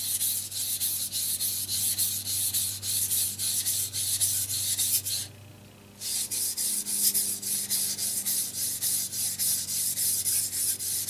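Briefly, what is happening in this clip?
Carbon-steel Japanese petty knife blade ground back and forth in rapid strokes on a wet Shapton Pro whetstone, held nearly flat to thin the blade behind the edge.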